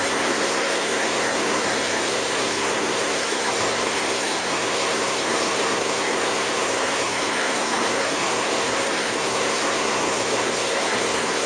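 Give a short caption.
Steady, even rush of wind and propeller noise from a Zenith STOL CH750 light aircraft in level flight, picked up by a camera outside the cabin by the engine cowling.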